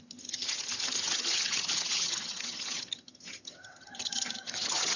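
Clear plastic packaging crinkling and rustling as it is handled and a plastic-wrapped crochet hook set is pulled out of its outer bag. There are two stretches of crinkling with a short pause about three seconds in.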